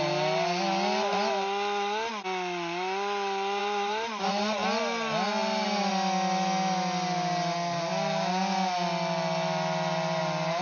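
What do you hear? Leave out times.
Two-stroke chainsaw running at high revs and cutting wood, its pitch dipping under load and climbing back several times.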